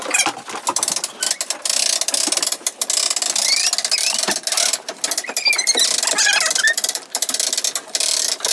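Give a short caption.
Hand-cranked trailer winch being wound, its strap hauling a 300-plus-pound cast iron bathtub in a wooden crate up a plywood ramp: rapid ratchet clicking, with short high squeaks.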